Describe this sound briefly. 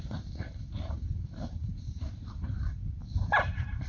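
Two dogs play-fighting.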